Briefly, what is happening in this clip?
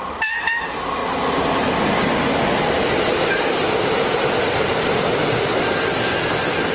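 A train passing close by at speed.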